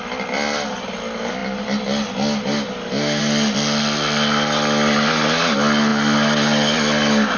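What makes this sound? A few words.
motorcycle engine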